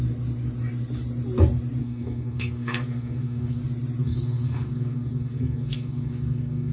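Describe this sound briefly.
Soft close-up eating and drinking sounds.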